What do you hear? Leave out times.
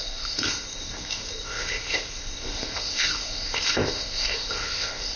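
Close-up eating sounds: scattered wet clicks and smacks of chewing and of fingers mixing rice with fish curry. Under them is a steady high-pitched chirring of crickets.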